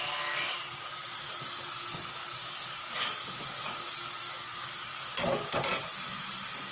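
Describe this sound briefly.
A knife cutting through pork and knocking on a plastic cutting board in a stainless steel sink, a quick string of clicks and knocks.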